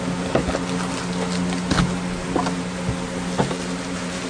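A few short crinkles and taps as a foil-wrapped trading card pack is handled and set down on a table mat, over a steady low hum.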